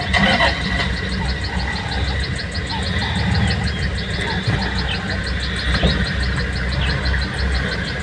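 An insect chirping in a fast, even train of high pulses, faint, over a low steady rumble.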